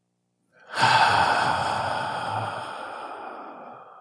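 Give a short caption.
A man taking a deep breath.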